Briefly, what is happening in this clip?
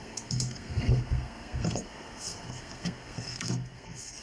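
Typing on a computer keyboard: irregular key taps and clicks in short runs, with a few louder taps.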